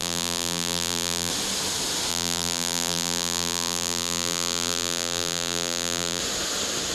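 Waterfall pouring down a rock face and splashing into a pool below: a steady, even rush of falling water.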